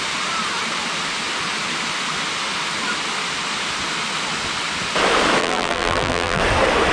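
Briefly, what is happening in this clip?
Steady rushing of a waterfall heard from a distance.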